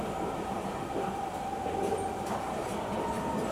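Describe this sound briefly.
Singapore MRT train running, heard from inside the passenger car.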